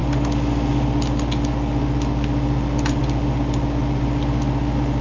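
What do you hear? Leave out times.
Computer keyboard and mouse clicks, scattered and irregular, over a steady low hum.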